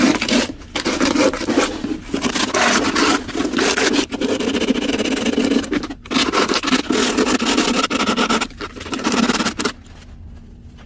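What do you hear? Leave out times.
Hand sanding of a papier-mâché mask: sandpaper rubbing over the dried paper surface in quick, short strokes.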